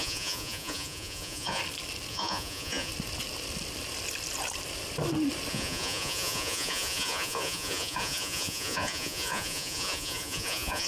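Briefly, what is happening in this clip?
A spatula stirring a thick tomato-paste and shredded-chicken sauce in a stainless steel pot, with irregular scrapes and taps against the pot, over a steady sizzle from the heated sauce.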